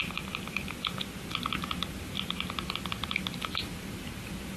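Quick run of soft, short clicks, several a second, as the cursor is stepped across the Fire TV on-screen keyboard and letters are selected. The clicks stop a little past three and a half seconds in, the last one the loudest.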